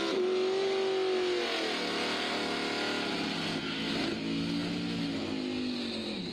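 Drag race car engine at full throttle on a run down the strip. Its note holds high for about two seconds, then drops in pitch and holds lower, and drops again near the end as the sound fades.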